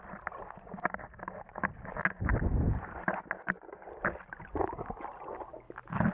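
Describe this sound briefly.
Muffled underwater sound of river water rushing and gurgling, with many irregular knocks and thumps.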